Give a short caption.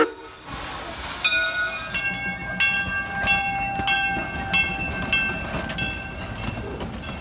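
Steam locomotive sounds.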